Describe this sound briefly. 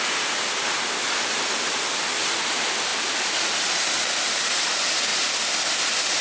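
Waterfall pouring onto rocks.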